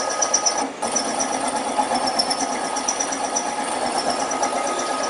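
Packaging filling machine running: a steady mechanical hum with faint high ticking, briefly dropping out about half a second in.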